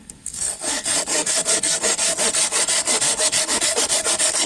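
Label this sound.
hand saw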